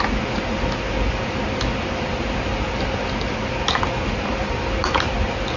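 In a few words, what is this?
computer mouse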